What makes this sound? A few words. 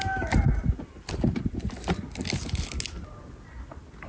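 rooster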